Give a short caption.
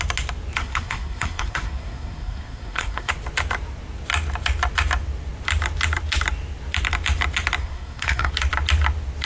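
Keystrokes on a KMG TKL sandwich-mount mechanical keyboard with lubed, filmed Old BCP switches (old black housing, cream stem), a PC plate and Keykobo Sea of Clouds keycaps: clusters of quick key clacks and rapid runs of presses separated by short pauses.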